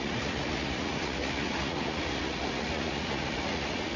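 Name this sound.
train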